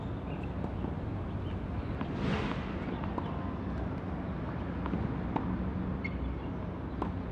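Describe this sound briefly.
Tennis balls struck with rackets and bouncing on the court: sharp, irregular pops scattered through, over a steady low hum.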